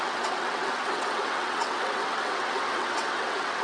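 Automatic wire stripping and cutting machine running, a steady mechanical noise broken by a sharp click about every two-thirds of a second as its blades cut and strip each length of insulated wire.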